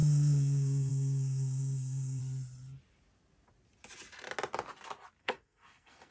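A woman's voice holds one low, steady hummed note for about three seconds. About a second later comes the crackle and rustle of a picture book's paper pages being turned.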